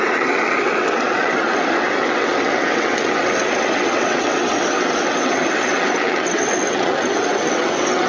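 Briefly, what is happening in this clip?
G scale model trains running past: the steady rumble of wheels on the track and the electric drive.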